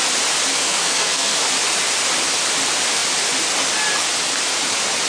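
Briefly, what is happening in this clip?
Steady, even hiss of outdoor ambience.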